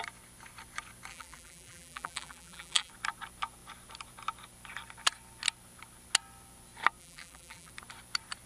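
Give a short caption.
Irregular light clicks and ticks of a lock pick lifting the spooled magnetic pins inside a Miwa EC cylinder lock held under tension, the pins clicking as they move. A steady low hum sits underneath.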